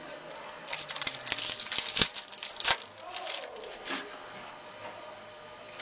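A trading-card pack's wrapper crinkling and tearing as it is opened. A dense run of crackles starts about a second in and lasts about two seconds, and a few softer crinkles follow about four seconds in.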